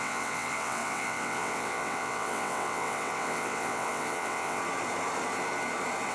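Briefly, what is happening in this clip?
Bridgeport Powerpath 15 CNC lathe spindle running free with no cut.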